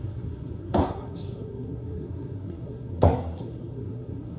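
Two steel-tip darts hitting a bristle dartboard, each a sharp thud: one about a second in, the next a little over two seconds later. A faint steady hum runs underneath.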